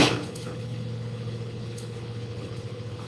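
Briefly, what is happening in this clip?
Wooden spatula stirring and mashing potatoes in a non-stick kadai, scraping the pan and knocking sharply against it.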